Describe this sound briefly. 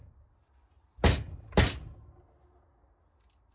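Sharp metal-on-metal knocks as a new fork seal is driven into the fork tube of a 1996 Honda XR250R with a makeshift driver clamped on the tube.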